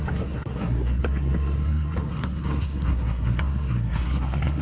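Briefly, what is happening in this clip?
Red off-road 4x4's engine labouring under load as it climbs a steep, loose dirt hill, with gravel and stones crackling under the tyres.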